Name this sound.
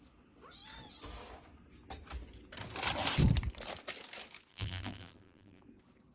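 kitten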